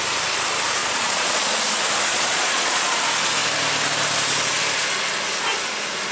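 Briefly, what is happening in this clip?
Road traffic passing on a wet highway: heavy trucks and motorcycles going by over a steady hiss of tyres on the wet road.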